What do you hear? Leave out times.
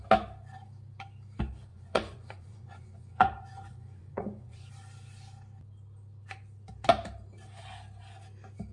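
Wooden rolling pin rolling and knocking on a wooden board as maida dough is rolled out thin, giving about a dozen irregular sharp knocks and soft rubbing.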